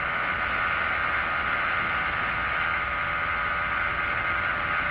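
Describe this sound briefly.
Motorcycle engine running steadily at highway speed, mixed with wind rush over the handlebar-mounted microphone.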